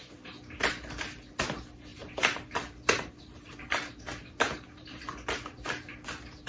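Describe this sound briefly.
A deck of tarot cards being shuffled by hand.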